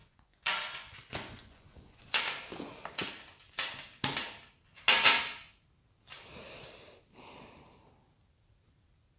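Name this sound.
playing cards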